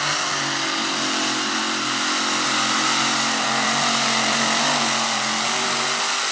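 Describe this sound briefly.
Multi-engine modified pulling tractor running loud.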